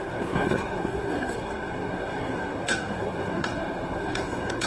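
Fork and knife working through a stuffed baked potato, tapping against a ceramic plate: faint, with a few sharp clicks, most of them in the second half.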